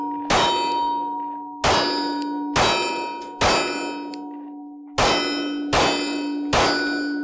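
Nine 9mm pistol rounds from a Glock 43X striking a steel target plate, each hit sharp and then ringing on in a long fading ring, about a second apart. The string runs without a stoppage on the cheap Monarch ammo.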